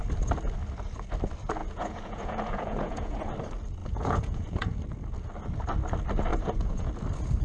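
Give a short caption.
Mountain bike riding fast down a dirt and rock trail: tyres rolling over dirt and stones and the bike rattling and knocking over bumps, many sharp knocks throughout, over a steady rush of wind on the microphone.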